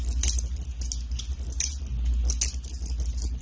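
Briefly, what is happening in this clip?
Metal butterfly knife (balisong) being flipped by hand, its handles swinging and clicking together in quick irregular clinks, over a steady low hum.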